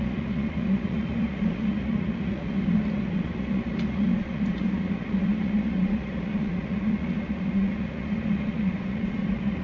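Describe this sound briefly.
Steady droning hum of jet aircraft and ground equipment on an airport ramp as a twin-engine widebody airliner is pushed back from the gate by a tug.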